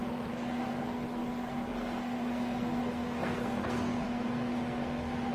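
Steady fan-like hum with a single constant low tone, the room tone of running equipment. A faint soft rustle comes about three seconds in.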